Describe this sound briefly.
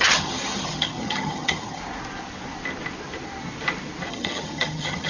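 Light metallic clicks and ticks from the front axle bolt and nut of a Tao Tao ATM50A scooter being worked by hand.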